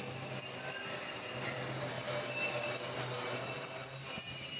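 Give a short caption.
Container freight train hauled by a Class 68 diesel locomotive running past, a dense steady rumble of wheels on rail with a low engine hum.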